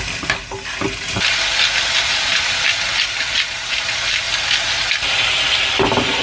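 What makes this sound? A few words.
frying pan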